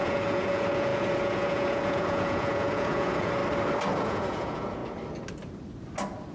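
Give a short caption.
Koyo KLS-700G engine lathe: after a click.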